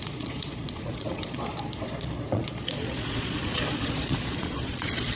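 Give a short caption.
Potato patties (aloo tikki) shallow-frying in hot oil in a frying pan.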